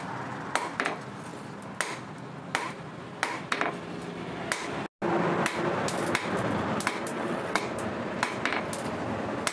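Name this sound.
hammer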